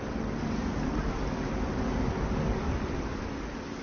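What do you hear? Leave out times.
Steady rush of water flowing in a shallow plaza pool.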